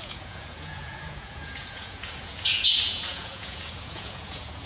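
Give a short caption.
Steady high-pitched chorus of forest insects, a fine pulsing drone throughout.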